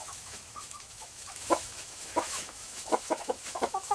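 Chickens clucking: a few short, sharp clucks spaced apart, then a quicker run of them in the last second.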